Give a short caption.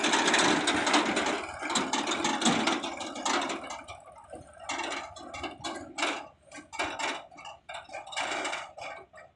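Diesel tractor running and its steel tipping trailer rattling as it drives along a rough dirt track.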